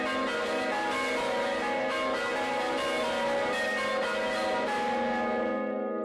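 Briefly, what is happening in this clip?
Several large church bells, swung by hand on ropes in a wooden belfry frame, ringing loud and close with rapid, overlapping clapper strikes.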